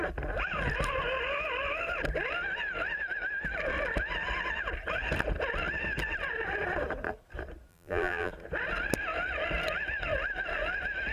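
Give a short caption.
RC rock crawler's electric motor and gearbox whining, the pitch wavering up and down with the throttle as it crawls over rocks, with knocks of the chassis and tyres against stone.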